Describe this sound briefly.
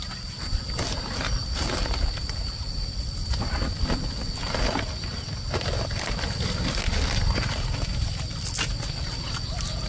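Rustling and crinkling of a woven plastic sack and a plastic strap as a load is tied down onto a bamboo back basket, in short scattered crackles. A steady high insect drone runs underneath.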